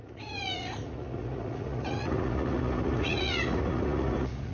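Domestic cat meowing: two meows that fall in pitch, about half a second in and about three seconds in, with a faint short one between them, over a steady low hum.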